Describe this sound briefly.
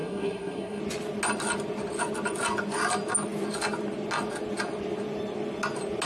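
Steel wire brush and chipping hammer scrubbing and tapping on a fresh flux-core weld to clear off the slag: quick runs of sharp metallic scrapes and clicks.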